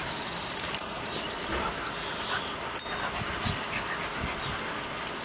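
Outdoor ambience: a steady background hiss with faint bird chirps, a few soft low thuds and one sharp click about three seconds in.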